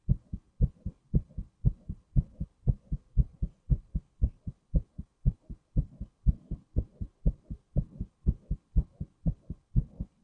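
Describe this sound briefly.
A man's heartbeat: a steady, even rhythm of low, muffled double thumps, lub-dub.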